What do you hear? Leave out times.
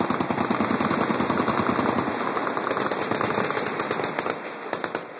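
Many machine guns firing full-auto at once from a firing line, a dense unbroken barrage of shots.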